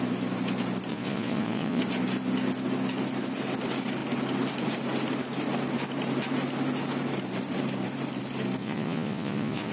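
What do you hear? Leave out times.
Inside a moving MSRTC bus: the diesel engine drones steadily, and the bus body and windows rattle continuously.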